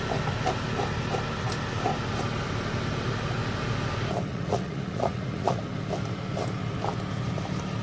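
Meat chops cooking in a covered steel pot: faint short crackles every few tenths of a second over a steady low mechanical hum.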